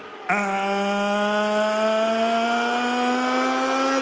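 Ring announcer's drawn-out "Aaaand", a single held vowel that starts about half a second in and lasts about three and a half seconds, slowly rising in pitch. It is the suspense-building lead-in to naming the winner of a unanimous decision.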